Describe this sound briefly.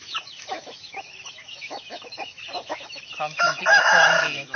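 Chicks peeping and hens clucking softly while they forage.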